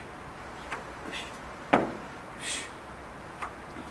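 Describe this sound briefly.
Feet landing on a rubber gym floor during half burpees.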